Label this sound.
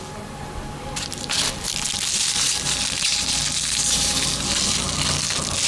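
aluminium foil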